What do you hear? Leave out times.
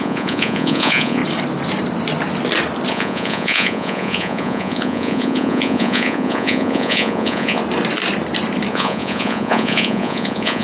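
Doberman chewing and tearing at a whole raw chicken: wet, slurping mouth sounds broken by many sharp cracks and clicks of bone and teeth.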